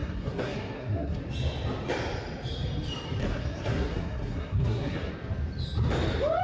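Squash rally on a walled court: the ball is struck and smacks off the walls in sharp, irregular impacts that echo in the hall, with high squeaks of shoes on the court floor.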